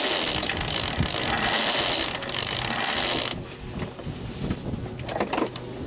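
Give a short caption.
Sailboat sheet winch ratcheting as the genoa sheet is hauled in to complete a tack: two long runs of rapid clicking.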